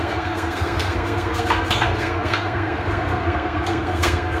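Knife cutting through a crispy puff-pastry pizza on a metal baking tray: a few short crunches and scrapes about two seconds in and again near the end, over a steady low hum.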